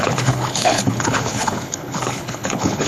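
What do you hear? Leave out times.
A cardboard box being opened and a hard plastic tool case slid out of it.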